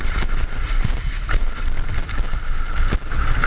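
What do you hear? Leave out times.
Mountain bike descending a dirt downhill trail: wind buffeting the handlebar-mounted camera's microphone, with the rumble of knobby tyres and the rattle and knocks of the bike over bumps.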